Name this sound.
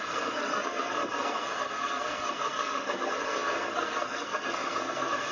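static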